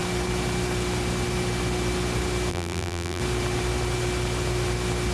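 Steady hiss with a faint constant hum, the bare noise floor of an old film soundtrack with no sound on it.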